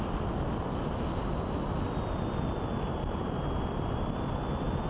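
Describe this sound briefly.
Airflow rushing over the microphone of a camera on a radio-controlled model airplane in flight.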